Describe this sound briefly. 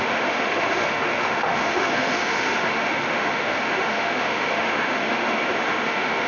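Hotpoint Ultima WT960 washing machine running on a boil-wash cycle, a steady mechanical hum mixed with rushing water.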